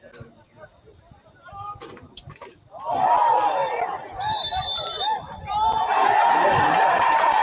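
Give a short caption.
Spectators and players shouting and cheering as a lacrosse goal is scored.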